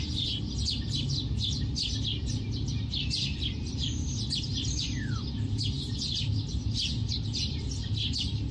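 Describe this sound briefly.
Wild birds chirping quickly and continuously in a dense chorus.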